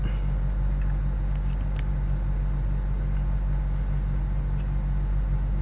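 Steady low electrical hum of the recording setup, with two faint clicks about half a second in and near the middle.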